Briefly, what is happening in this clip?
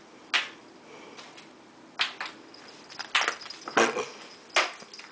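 Ice cube batted by kittens, clattering and skidding across a vinyl floor in a string of irregular sharp clicks and knocks.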